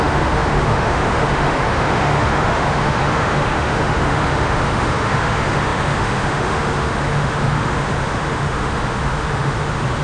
A recording from within Michael Heizer's monumental earthwork 'Levitated Mass' at LACMA.